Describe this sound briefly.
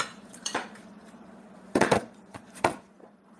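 Spoons and forks clinking and scraping against plates as people eat, in many irregular sharp clicks over a steady low hum.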